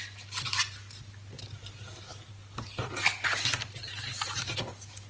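Stiff black photo card rustling and scraping as it is handled, slid and turned over on a cutting mat, in several short strokes, with a bone folder rubbing along a crease near the end.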